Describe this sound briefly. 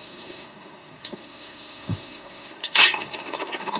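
Hands pressing and stretching a thin sheet of pastry dough on a countertop.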